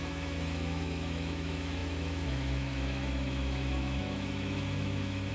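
Wet/dry shop vacuum running steadily, sucking oily sludge and water out of a boat's bilge through its hose.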